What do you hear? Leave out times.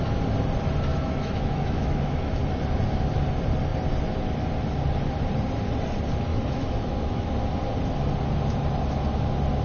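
Steady engine drone and road noise inside a long-distance bus on the move, heaviest in the low end.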